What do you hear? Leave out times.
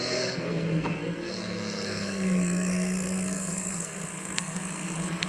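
1934 Sunbeam Speed 20 Monte Carlo's 2.9-litre straight-six engine pulling the car along.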